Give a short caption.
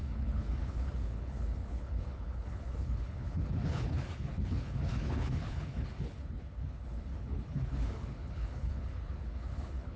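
Metra Heritage Corridor commuter train heard from inside a passenger car at speed: a steady low rumble of the wheels on the rails.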